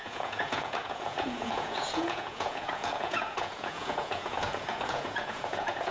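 Hand-cranked plastic three-blade spiralizer cutting a zucchini into spaghetti strands: a dense, steady run of clicks and scraping as the blade shaves the vegetable, stopping suddenly at the end.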